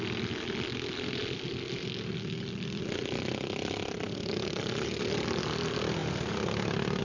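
Engines of several racing ride-on lawnmowers running as a pack passes close by, growing a little louder and fuller from about three seconds in.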